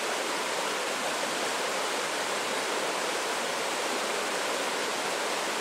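Swift river rushing over rocks in white-water rapids: a steady, even rush of water.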